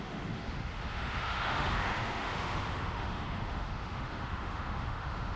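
Wind buffeting the microphone, with a car passing on the bridge road about one and a half seconds in, its tyre and road noise swelling and then fading.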